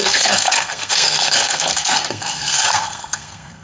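Ice cubes clattering and clinking as they are scooped by hand from a plastic bowl and dropped into a steel pot of tamarind water, dying away near the end.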